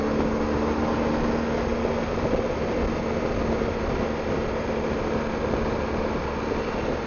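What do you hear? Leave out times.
BMW R 1250 GS Adventure's boxer-twin engine running under way, under a steady rush of wind and road noise.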